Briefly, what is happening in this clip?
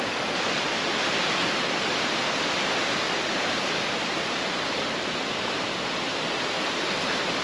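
Ocean surf washing in a steady rush.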